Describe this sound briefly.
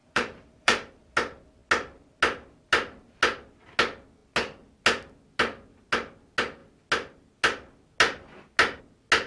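Hammer blows on a red-hot steel axe head on the anvil, forging it to final shape.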